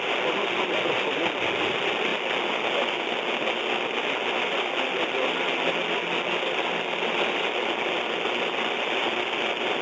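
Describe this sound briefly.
Steady hiss and static from an AM radio receiver tuned to a distant station on 1260 kHz, an even noise band with no clear programme audio above it.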